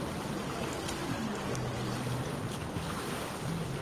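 Steady rushing background noise with faint distant voices underneath and a few light ticks.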